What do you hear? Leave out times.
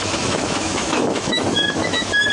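Train rolling at low speed heard from a brake van coupled to the Peckett No. 1438 steam locomotive: a steady running rumble with scattered sharp clicks of wheels over rail joints and many short, high squeaks from wheels and running gear.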